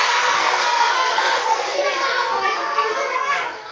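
A large group of young children's voices talking over one another at once: a steady, dense chatter that stops abruptly just before the end.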